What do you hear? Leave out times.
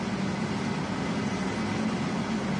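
Commercial gas wok burner running with a steady low roar.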